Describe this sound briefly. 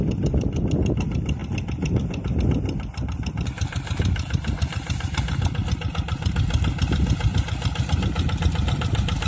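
Quick G1000 hand tractor's single-cylinder diesel engine chugging steadily with rapid, even firing pulses while labouring to pull through deep flooded paddy mud.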